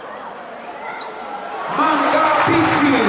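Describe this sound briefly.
Live sound from a basketball game on a hardwood court: the ball bouncing and sneakers squeaking.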